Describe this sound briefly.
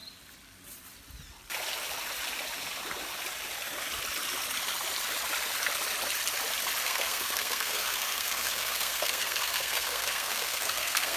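Water spilling off a small concrete check dam and splashing into the pool below.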